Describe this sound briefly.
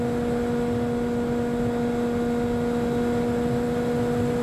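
Electric motor and propeller of a Falcon Evo flying wing heard through its onboard camera, a steady drone that holds one pitch, over rough wind noise on the microphone.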